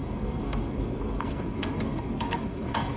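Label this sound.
cable chain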